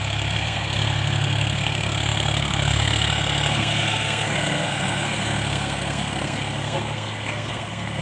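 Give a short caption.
John Deere 5045 tractor's three-cylinder diesel engine running steadily under load as it pulls a tine cultivator through dry soil.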